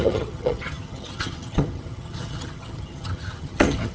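A few faint clicks and taps of a drink can and plastic food tubs being handled on a table during a meal, with a sharper click about two seconds in and another near the end.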